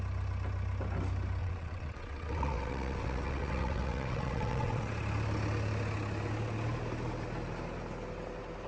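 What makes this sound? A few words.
backhoe engine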